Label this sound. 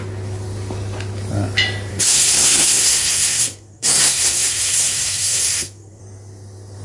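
spray jet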